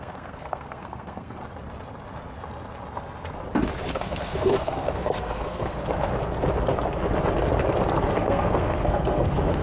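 A car's tyres and suspension rolling slowly over a rough test-track surface: a dense rumble with many small knocks and clatters. It starts suddenly about three and a half seconds in and cuts off abruptly near the end.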